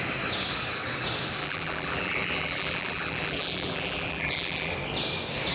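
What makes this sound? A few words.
birds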